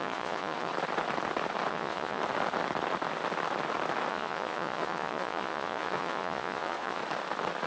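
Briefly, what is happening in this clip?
Heavy rain lashing down steadily, a dense, even hiss, with the drops hitting the microphone of a waterproof GoPro.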